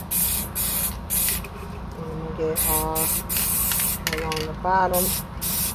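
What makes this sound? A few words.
spray can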